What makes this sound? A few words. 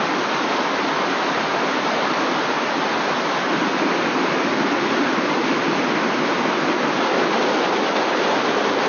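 stream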